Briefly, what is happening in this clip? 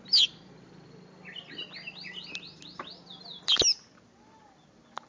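Lesser green leafbird (cucak ijo mini) singing: quick chirps and sharp whistled notes that glide up and down.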